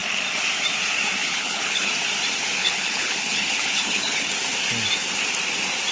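Steady night chorus of calling frogs and insects after rain: a dense, even din with faint high chirps over it.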